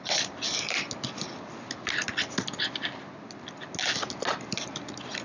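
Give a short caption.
Computer keyboard being typed on: irregular single key clicks, some sharper than others, coming in small runs with short pauses.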